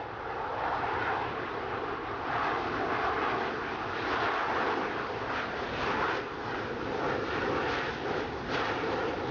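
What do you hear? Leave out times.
Jet noise from two Blue Angels F/A-18 Super Hornets, each with twin General Electric F414 turbofans, running loud and steady through a slow, high-angle-of-attack pass.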